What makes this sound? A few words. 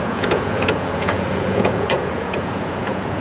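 ball joint press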